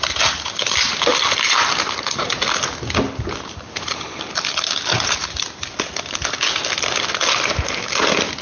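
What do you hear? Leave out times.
Foil wrappers of 2018 Diamond Kings baseball card packs being torn open and crinkled by hand, in irregular bursts of crackling with short lulls between.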